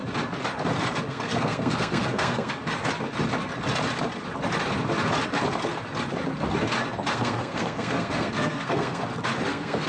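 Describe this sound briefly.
Hydraulic excavator grinding a grapple-load of eucalyptus logs against a steel debarking frame, a continuous crunching and cracking of wood with many sharp knocks as the bark is stripped, over the excavator's diesel engine running.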